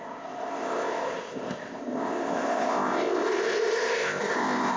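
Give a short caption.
Open-header, open individual-throttle-body V8 in a BMW E38 7 Series accelerating hard past, revving up in rising runs with brief dips between them.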